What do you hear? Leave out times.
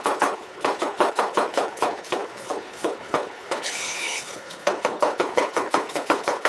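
Kitchen knife chopping onions fast on a wooden cutting board.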